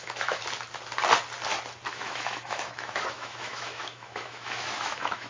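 Plastic and foil packaging crinkling and rustling in irregular crackles as a cosmetics bag is handled and opened, with the sharpest crackle about a second in.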